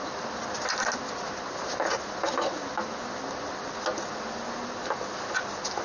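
Irregular sharp clicks and light taps, loudest in a cluster about half a second in: small plastic spring clamps being fitted onto a wooden strip, with the wood shifted against the board on a workbench.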